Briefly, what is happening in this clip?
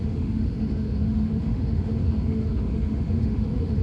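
Cabin noise inside an Airbus A350-1000 taxiing after landing: a steady low rumble with a constant droning hum.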